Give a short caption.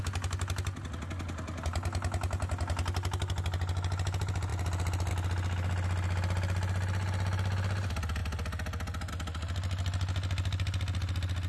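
Kubota two-wheel hand tractor's single-cylinder diesel engine running steadily under load, chugging with an even low pulse as it pulls a heavily loaded trailer over rough ground.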